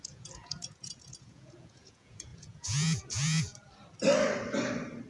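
A person's voice: two short vocal sounds about half a second apart, around three seconds in, then a longer breathy sound. Faint clicks are heard before them.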